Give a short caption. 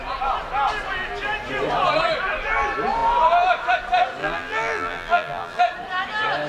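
Several voices talking and calling out at once around a football pitch: overlapping chatter from players and people at the touchline.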